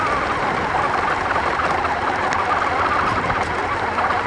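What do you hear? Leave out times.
Radio-controlled monster truck's motor and drivetrain whining from the onboard camera's position, the pitch rising and falling as the throttle is worked, over a steady rush of tyres on gravel.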